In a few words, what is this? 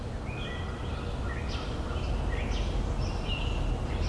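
bird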